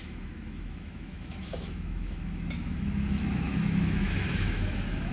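Steel tyre lever clinking and scraping against a motorcycle alloy rim as a tubeless tyre's bead is levered on: a few short metallic clicks. Under them runs a steady engine-like rumble that grows louder in the middle.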